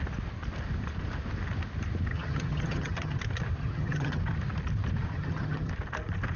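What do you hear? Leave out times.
Wind buffeting the microphone during a fast descent on an electric mountain bike, with the bike rattling and knocking over rough ground the whole way.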